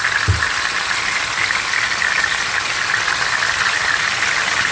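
Pork chops shallow-frying in hot oil in a skillet: a steady sizzle with fine crackling. A short low thump about half a second in.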